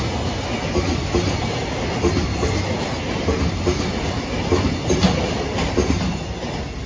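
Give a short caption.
Freight train of loaded container wagons rolling past at speed.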